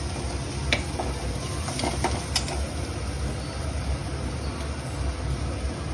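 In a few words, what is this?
stirring pan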